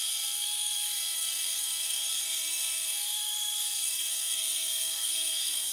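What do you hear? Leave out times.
Angle grinder with a cut-off disc, guided by a homemade base plate, cutting a long straight line through sheet steel. The motor runs at full speed with a steady high whine and the hiss of the disc biting the metal.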